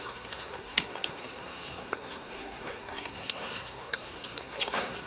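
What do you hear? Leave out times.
Two dogs licking and chewing food crumbs off a wooden rice paddle: faint, scattered short clicks.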